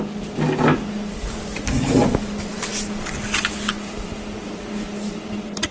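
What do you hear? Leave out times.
Light knocks and clicks of screws being set into a storage unit's side panel and a cordless drill being picked up.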